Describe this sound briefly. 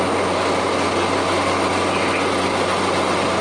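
Single-engine light airplane's piston engine and propeller running steadily in cruise, heard from inside the cockpit as an unchanging low hum with its overtones over a constant rush.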